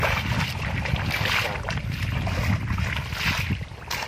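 Footsteps squelching and splashing through mud and shallow water, a few irregular steps, over a steady low rumble of wind on the microphone.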